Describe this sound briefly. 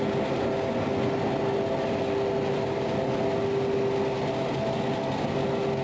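Feed pellet production line running: belt conveyor and pellet mills together give a dense, steady machinery noise with a few constant humming tones.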